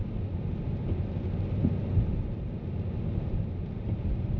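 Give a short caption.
Steady low rumble and hiss of a car driving on a wet road in the rain, heard from inside the cabin, with a few faint clicks.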